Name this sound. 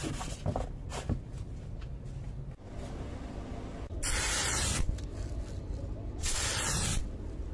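spray can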